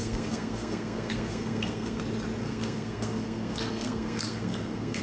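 A person biting and chewing sticky glazed meat: irregular wet smacks and small clicks, over a steady low hum.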